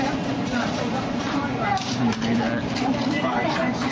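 Indistinct chatter of several people talking, with a few light clicks mixed in.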